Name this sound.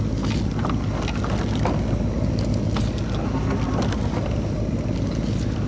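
boat engine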